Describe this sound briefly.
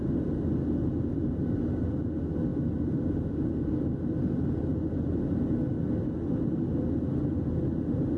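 Cabin noise of a Boeing 737-800 in flight after takeoff, heard at a window seat over the wing: its CFM56-7B turbofan engines and the rushing air make a steady, deep, even noise with a faint steady whine on top.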